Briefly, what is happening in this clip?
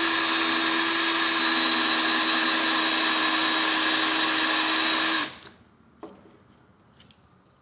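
Cordless drill running steadily with a small bit, starting a shallow pilot hole in the centre of a metal rivet head.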